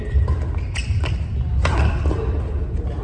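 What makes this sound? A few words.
badminton racket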